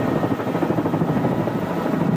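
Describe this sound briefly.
Helicopter rotor and engine running, heard from inside the cabin, as the aircraft sets down and sits on the ground.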